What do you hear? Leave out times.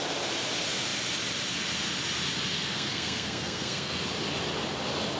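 Cessna Citation Mustang's twin Pratt & Whitney PW615F turbofans at takeoff power: a steady jet roar as the aircraft leaves the runway and climbs away.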